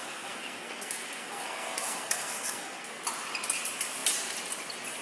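Épée blades clinking together in several sharp, short metallic clicks, starting about two seconds in, over the steady crowd din of a large fencing hall.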